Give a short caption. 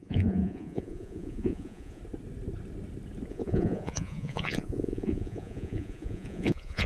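Muffled underwater sound recorded by an action camera in its waterproof housing: water rushing and gurgling.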